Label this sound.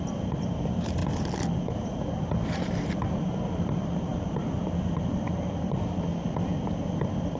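soccer ball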